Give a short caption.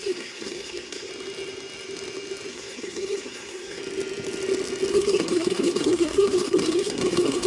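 Homemade K'nex ball mill running at fast speed: a small electric motor hums steadily, and the plastic K'nex gears click as they turn the metal tennis-ball container, in which four steel ball bearings tumble through the black powder.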